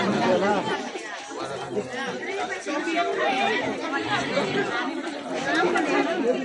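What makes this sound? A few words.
crowd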